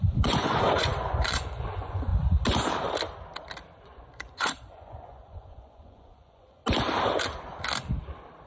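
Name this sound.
shotgun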